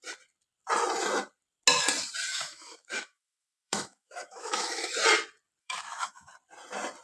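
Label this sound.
spatula in pan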